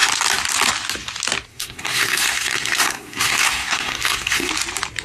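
Clear plastic bags crinkling as small zip-lock bags of diamond painting drills are handled and slid out of a larger plastic bag. The crinkling is louder in the first second, then fainter and intermittent.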